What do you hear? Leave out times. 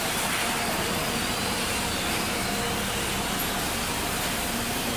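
Steady machine din of a garbage sorting line: conveyor belts and their motors running, with a few steady hum tones under a loud, even rush of noise.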